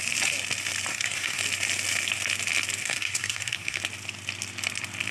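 Gas cutting torch flame burning through a steel rail: a steady hiss full of irregular sharp crackles and spatter, over a steady low hum.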